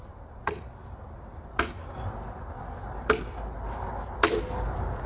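Axe knocking lightly against a split red oak log, five short sharp knocks a second or so apart, growing a little louder.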